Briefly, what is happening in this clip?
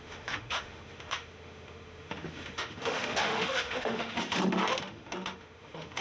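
Hard plastic pig feeders and buckets knocking and clattering as they are picked up.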